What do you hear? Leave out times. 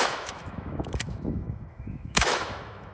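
Four shots from a CIL Model 607H (Savage 67) 12-gauge pump-action shotgun.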